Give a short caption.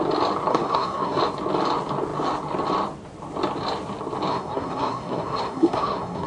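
Three-jaw lathe chuck being fitted on the spindle and its jaws wound with a T-handle chuck key: a gritty metallic ratcheting rattle in two long runs.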